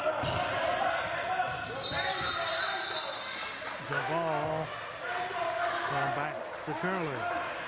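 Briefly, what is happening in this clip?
Basketball game in a large gym: a ball being dribbled on the hardwood court and players' voices echoing in the hall.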